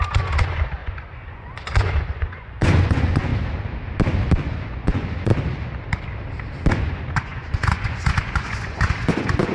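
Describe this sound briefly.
Fireworks grand finale: rapid, nearly continuous bangs and crackles of shells bursting close overhead.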